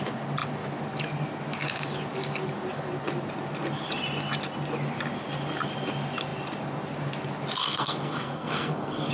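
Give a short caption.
A person chewing and biting into crunchy food.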